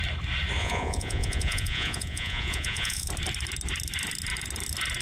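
Spinning reel being wound in on a hooked fish, giving a fast, faint ticking, with a low rumble underneath.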